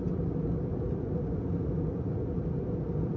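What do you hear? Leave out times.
Steady cabin noise inside an Airbus A321 in flight: an even low drone of the engines and the air rushing past the fuselage, with no changes.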